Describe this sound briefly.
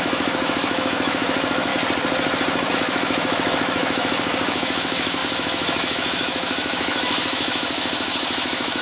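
Single-cylinder diesel engine running steadily, driving a circular sawmill blade; the hiss of the blade cutting medang timber comes in three long stretches as boards are pushed through.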